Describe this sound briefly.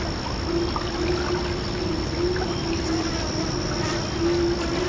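Insects buzzing: a steady high-pitched whine that breaks off briefly a few times, over a lower wavering buzz.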